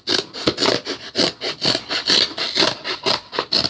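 Quick repeated rasping scrapes on a cardboard shipping box, about four or five strokes a second, as it is being cut open.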